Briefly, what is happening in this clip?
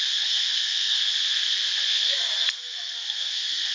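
Steady, high-pitched drone of insects, with faint wavering calls underneath.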